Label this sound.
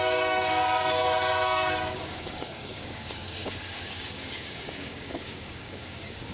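train horn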